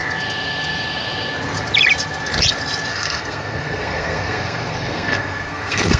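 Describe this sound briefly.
Pet budgerigars in a wire cage.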